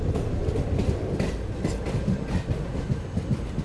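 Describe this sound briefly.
Passenger train running: a steady rumble with the clickety-clack of wheels over rail joints.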